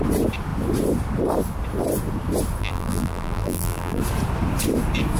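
Footsteps on a sandy path scattered with dry fallen leaves, at a steady walking pace of about two steps a second, over a low steady rumble.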